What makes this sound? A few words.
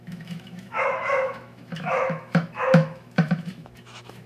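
dog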